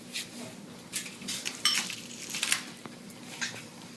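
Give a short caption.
Baby angora rabbits eating lettuce from a small plate.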